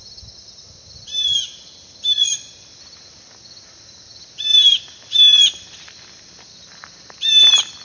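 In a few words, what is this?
bird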